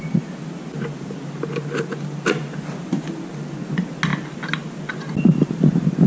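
Sporadic light clicks and taps from handling a Tesla transformer setup and its cables, with a few soft knocks near the end, over a faint steady low hum.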